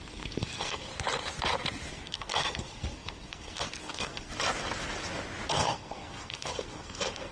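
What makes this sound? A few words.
knocks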